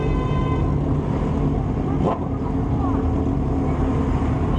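Motorcycle and car engines running in a slow procession, a steady low rumble. A short, clear high tone sounds near the start, and a single sharp knock comes a little after two seconds in.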